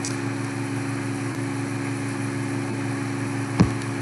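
Steady low electrical hum, several even tones, under faint hiss, with a short click about three and a half seconds in and another just before the end.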